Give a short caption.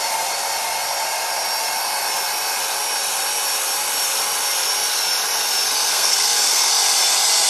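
Electric motor and metal gearbox of an HG P803A 8x8 RC truck whining as it drives, the pitch wavering with speed and slowly growing louder.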